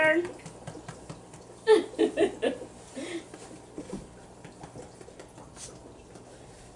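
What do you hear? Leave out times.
Indistinct voices in two short bursts.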